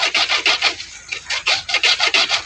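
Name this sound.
hand saw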